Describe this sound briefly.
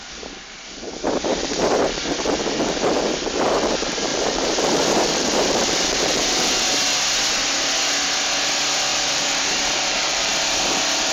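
4x4 off-road vehicle's engine revving hard, rising and falling again and again, as it churns through deep mud.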